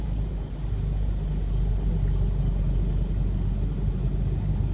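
A steady low rumble, with two short high bird chirps, the first just after the start and the second about one and a half seconds in.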